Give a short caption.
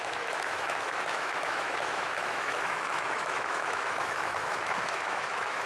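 A large audience of several hundred applauding steadily.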